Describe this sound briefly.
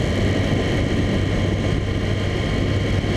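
Motorcycle engine running steadily at cruising speed, mixed with wind and road noise on the bike-mounted camera.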